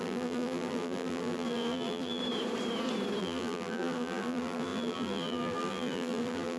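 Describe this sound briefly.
Steady hum of many honey bees flying around an opened hive, a low drone with a higher overtone. Scattered short high chirps sound over it.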